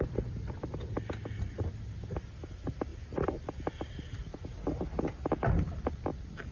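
A pickup's rear crew-cab door shutting with a heavy thud about five and a half seconds in, after scattered small clicks and knocks of handling and footsteps.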